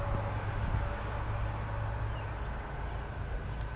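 Lawn mower engines running steadily, heard as a low, even drone.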